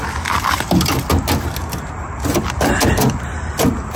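A hand working a loose, damaged piece of body trim at the edge of a car's wheel arch, making an irregular run of clicks, knocks and rattles.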